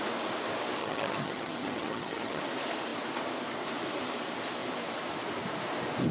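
Sea waves washing and breaking over a flat rock ledge: a steady rush of surf. Wind buffets the microphone, with a louder gust near the end.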